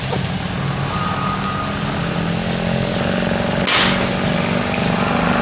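A single sharp crack about three and a half seconds in, over a steady low background hum.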